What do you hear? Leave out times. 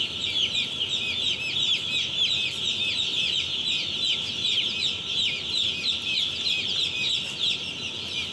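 A large flock of day-old chicks peeping in a dense, unbroken chorus: many short, high cheeps that slide downward and overlap without pause.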